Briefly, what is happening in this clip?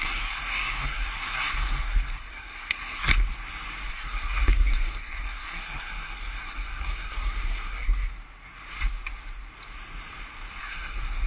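Mountain bike descending a dirt trail at speed: wind buffeting the helmet camera's microphone over the rolling crunch of tyres on dirt and gravel. Scattered sharp knocks come as the bike hits bumps.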